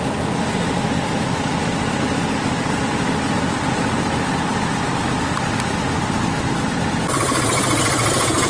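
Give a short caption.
Ride-on scale model train running on its track.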